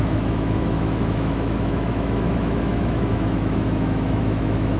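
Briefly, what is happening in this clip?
Alexander Dennis Enviro200 bus engine and cooling fan heard from inside the saloon while the bus is under way, a loud steady drone.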